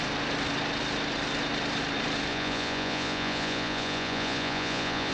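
Vibratory surface-strengthening (vibro-peening) machine running, working titanium-alloy aircraft parts. It makes a steady, dense mechanical noise with a constant low hum and a thin high whine over it.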